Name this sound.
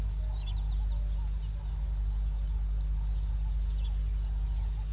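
birds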